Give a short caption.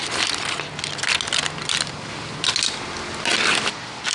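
Cooked razor clam shells clattering against a metal ladle and a stainless steel mesh strainer as they are scooped from a wok and tipped in, with irregular clicks and clinks.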